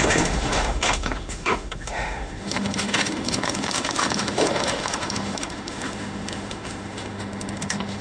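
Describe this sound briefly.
Scattered metal clicks and clinks from a homemade bottle-jack ball joint press and its steel fixtures being worked and shifted under a vehicle's suspension.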